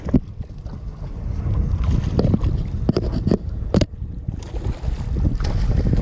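Wind buffeting the microphone aboard a small boat at sea, a low rumble that grows louder about one and a half seconds in, with scattered sharp knocks and clicks.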